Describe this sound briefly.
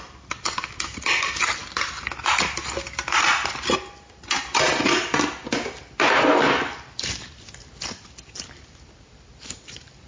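Slime being handled and squeezed out of a plastic container, giving sticky crackling and squelching in short bursts, with clicks and knocks of plastic containers in between.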